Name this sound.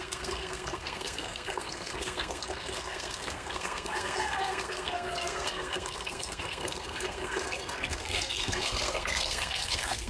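running water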